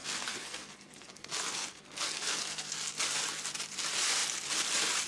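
Packaging being handled and crinkled by hand, as if tools are being unwrapped. The crinkling comes in irregular waves and is loudest in the second half.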